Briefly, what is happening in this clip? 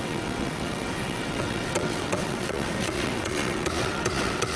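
Rali Shark wood chisel cutting into softwood by hand.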